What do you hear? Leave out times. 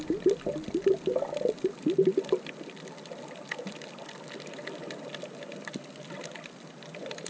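Muffled water sound picked up by a submerged camera: sloshing and bubbling with scattered clicks and faint wavering tones.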